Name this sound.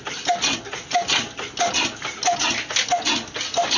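diesel engine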